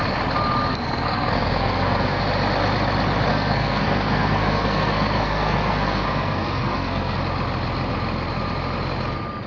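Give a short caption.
The Mack 12.0-litre inline-six turbo diesel of a 2002 Mack semi truck running.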